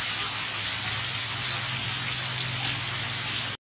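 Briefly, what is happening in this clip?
Steady rain falling, a constant hiss with scattered drips.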